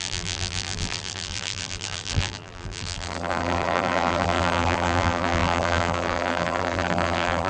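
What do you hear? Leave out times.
Hand saw cutting through a wooden tool handle.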